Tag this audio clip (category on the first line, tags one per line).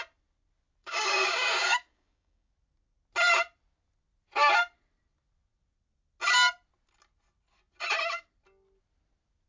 Sound effects > Objects / House appliances
bowed
violin
strings
fiddle